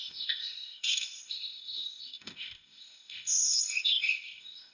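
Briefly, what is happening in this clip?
Brown-chested jungle flycatcher singing: a long run of short, varied, high-pitched chirping phrases that come in bursts with brief pauses between them.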